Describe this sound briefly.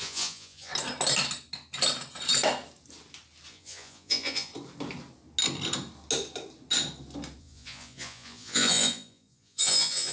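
Metal parts and tools clinking and clattering as a workpiece and fixture are unclamped and taken off a hobby metal lathe.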